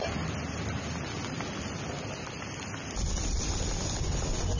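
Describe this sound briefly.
Potato and onion soup bubbling at a boil in a steel pan over a wood fire.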